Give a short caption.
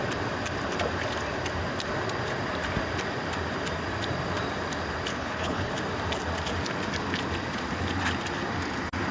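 Steady rush of running water, with irregular light clicks and scrapes from knives working over fish on the rock.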